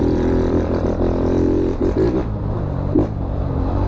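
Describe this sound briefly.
Honda Titan 160 single-cylinder four-stroke running through a gutted aftermarket tin exhaust, loud as it rides along.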